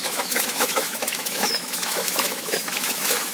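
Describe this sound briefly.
Bullocks' hooves and a ploughman's bare feet squelching and splashing through waterlogged mud as the pair pull a wooden plough, an irregular patter of wet slaps and sucks.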